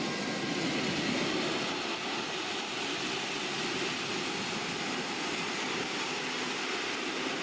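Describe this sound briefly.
Football stadium crowd noise.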